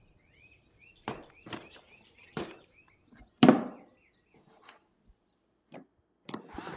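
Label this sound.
cardboard box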